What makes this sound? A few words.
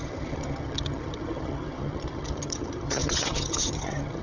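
handling noise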